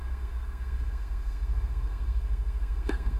troisvierges, tennis court
At a tennis court. Two boys playing and then finishing their match. in the distance a train passing by.
Troisvierges, Tennisplatz
Auf dem Tennisplatz. Zwei Jungen spielen und beenden dann ihr Match. In der Ferne ein vorbeifahrender Zug.
Troisvierges, court de tennis
Sur un court de tennis. Deux garçons jouent et terminent leur partie ; au lointain on entend passer un train.
Project - Klangraum Our - topographic field recordings, sound objects and social ambiences
Troisvierges, Luxembourg